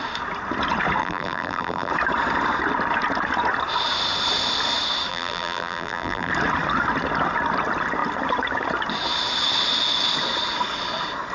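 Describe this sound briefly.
Scuba diver breathing through a regulator underwater.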